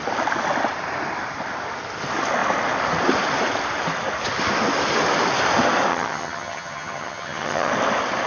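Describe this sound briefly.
Small sea waves breaking and washing up a sandy beach.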